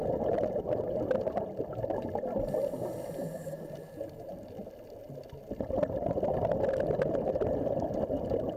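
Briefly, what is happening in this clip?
Scuba diver breathing through a regulator underwater.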